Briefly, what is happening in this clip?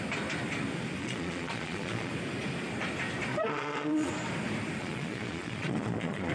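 A Bangladesh Railway intercity train running at speed, heard from the outside of a coach: a steady rumble of wheels on the rails with wind.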